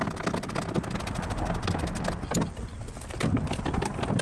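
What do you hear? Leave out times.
Hands working on wiring and a braided wire loom in a car's engine bay: irregular clicks, taps and knocks with rustling between them.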